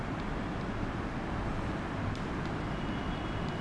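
Steady background rumble with a few faint, scattered ticks of chalk on a blackboard as a word is written.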